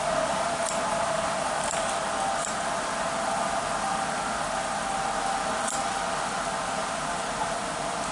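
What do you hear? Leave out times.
Small scissors snipping through spun deer hair as a fly's body is trimmed square.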